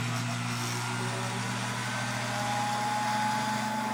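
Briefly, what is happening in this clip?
1920 TUEC central vacuum's electric motor and blower running just after being switched on: a steady low hum with a thin whine that slowly rises in pitch as it comes up to speed.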